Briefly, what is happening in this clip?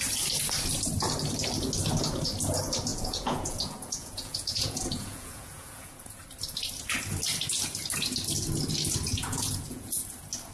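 Water running from a gooseneck tap into a stainless-steel scrub sink, splashing unevenly as hands and forearms are worked under the stream, with a couple of quieter stretches.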